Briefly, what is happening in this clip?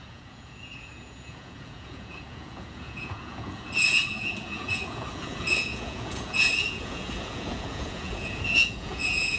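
Alishan Forest Railway narrow-gauge train running past close by on a curve: wheels squealing in short high chirps and clicking over rail joints.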